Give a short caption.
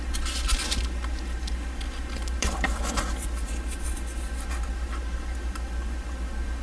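Parafilm masking film being picked and peeled off a clear plastic model canopy: soft scratching and scraping with scattered sharp little clicks, over a steady low hum.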